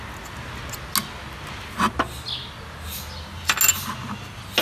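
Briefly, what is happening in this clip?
Irregular small clicks and metallic taps of a screwdriver and pliers working at the wiring of an Electrolux vacuum cleaner motor, cutting out the sleeved part believed to be the thermal cutout that shuts the vacuum off when it heats up.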